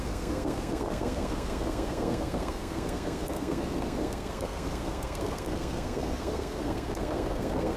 Warm and windy day, sitting by a campfire. Zoom H5, default X/Y module.